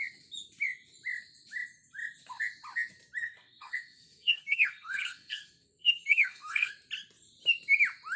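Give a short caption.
Birds calling in forest undergrowth.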